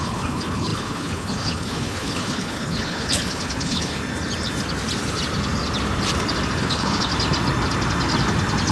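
Wind buffeting the microphone with a steady rumble, a sharp click about three seconds in, and scattered faint ticking.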